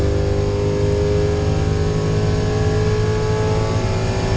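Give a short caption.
Boosted Hemi V8 of a Ram 1500 pickup at full throttle, heard from inside the cab.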